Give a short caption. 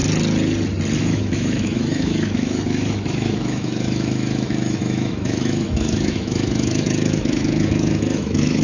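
Toro walk-behind lawn mower's small engine running steadily while mowing.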